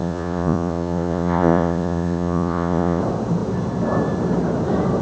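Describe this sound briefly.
Bowling-alley crowd chatter over a steady background rumble from the lanes, with no single pin crash standing out.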